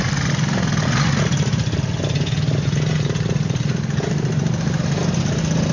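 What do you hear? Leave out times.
Twin-shock trials motorcycle engine running at low revs while the bike picks its way slowly through the section.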